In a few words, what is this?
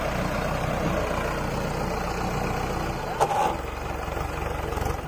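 tractor engine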